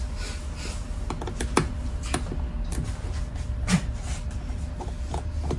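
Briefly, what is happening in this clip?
Small hand tools clicking and tapping on a smartphone being taken apart for repair: scattered sharp clicks, a few of them louder, over a steady low hum.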